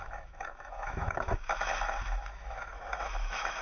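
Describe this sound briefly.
Wind rushing over the microphone and skis sliding on snow during a downhill run.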